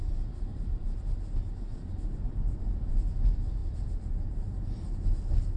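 Road and tyre noise heard inside a Tesla electric car's cabin while driving: a steady low rumble with no engine note.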